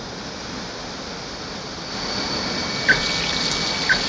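High-pressure water jets spraying: a steady hiss of water that swells about two seconds in, with a brief high squeak about three seconds in.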